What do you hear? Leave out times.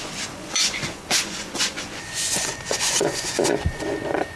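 Kitchenware being handled: scattered clinks and taps of dishes and utensils.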